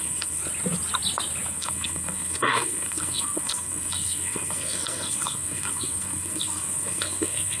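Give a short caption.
Chickens calling: a few short squawks falling in pitch.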